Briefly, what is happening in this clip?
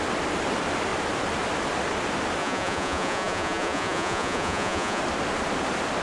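Rushing water of a snowmelt mountain creek.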